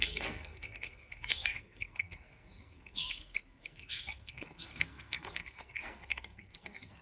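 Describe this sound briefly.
A cat chewing fried fish close up, with irregular clicking bites and chews.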